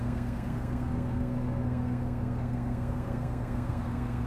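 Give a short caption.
Mitsubishi Fuso Aero Star (LKG-MP37FKF) city bus's diesel engine idling steadily, heard from inside the bus, with an unchanging low hum.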